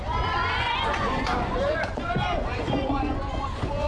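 Several voices calling and shouting at once, high-pitched and overlapping like children's voices, with a sharp knock about one and a half seconds in.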